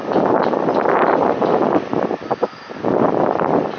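Wind buffeting the microphone aboard a boat moving along the river, in uneven gusts that swell and fade, with a few short ticks.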